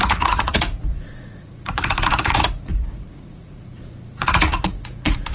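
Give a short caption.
Computer keyboard typing in several short bursts of rapid key clicks, over a low steady hum. Between the last two bursts there is a longer, different noise with a high whistle-like tone.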